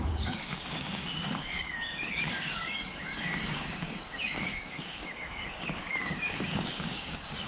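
Songbirds singing in woodland, many short overlapping chirps and warbles from several birds.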